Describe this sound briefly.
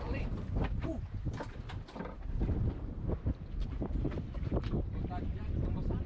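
Wind buffeting the microphone over water moving around a small wooden boat, with scattered knocks and clicks of handling on the boat's deck.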